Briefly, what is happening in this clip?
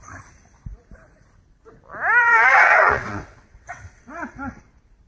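Yelping, squealing calls from a clash between African wild dogs and spotted hyenas, each call arching up and down in pitch.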